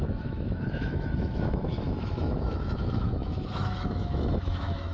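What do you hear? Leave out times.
Propeller aerobatic airplane's engine droning overhead during a display routine.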